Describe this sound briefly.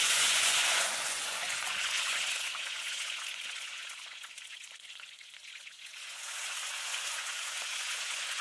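Whole quail being deep-fried in hot oil in a wok.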